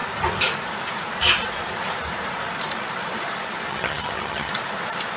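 Computer mouse clicking: a handful of short, separate clicks at irregular intervals, the loudest about a second in, over a steady hiss.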